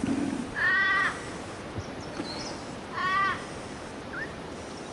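Two drawn-out animal calls about two seconds apart, each lasting about half a second, with a few faint short chirps between them.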